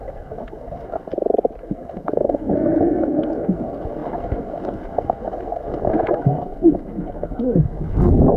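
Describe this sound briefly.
Muffled underwater water noise, a low churning rumble with gurgling, heard through a camera's underwater housing while snorkelling.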